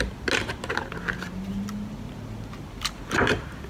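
Light clicks and taps as a metal Crop-A-Dile eyelet punch and a paper card are handled. The loudest knock comes about three and a half seconds in, as the tool is put down on the wooden table.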